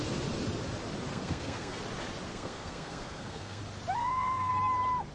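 Surf washing over rocks. About three and a half seconds in, a single seal call rises briefly, then holds one steady tone for about a second.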